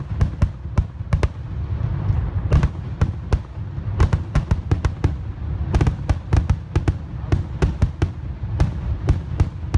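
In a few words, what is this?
fireworks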